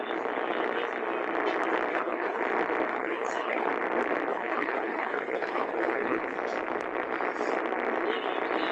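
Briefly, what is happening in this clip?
AM radio receiver tuned to 1430 kHz giving a steady hiss of static with faint crackles, no programme audible.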